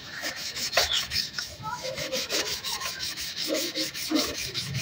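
A worn brush scrubbing rust off a bicycle wheel rim: faint, irregular rubbing strokes.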